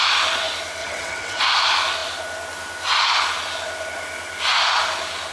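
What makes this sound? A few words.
pet brush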